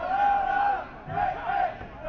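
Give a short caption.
Football crowd and players shouting over one another, several raised voices overlapping with some long drawn-out calls.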